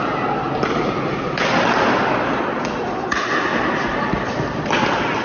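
Pickleball paddles striking a plastic pickleball during a rally: five sharp pops roughly a second apart, the loudest about three seconds in and near the end, over a murmur of voices in a large hall.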